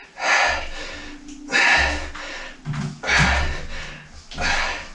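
A man breathing hard with effort through a resistance-band exercise: four loud, rushing exhalations about a second and a half apart.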